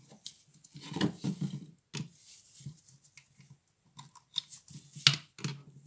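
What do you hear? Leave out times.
Handling noise from taking apart a Bosch GWS 7-125 angle grinder's switch and brush-holder wiring: scattered sharp clicks and knocks of small plastic and metal parts.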